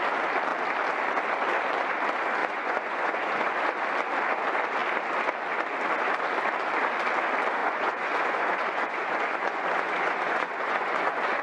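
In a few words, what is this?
applause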